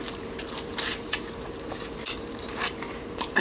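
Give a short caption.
Close-up eating sounds of biting kernels off a sauce-coated corn on the cob and chewing: sharp kernel pops and wet chewing clicks at irregular intervals.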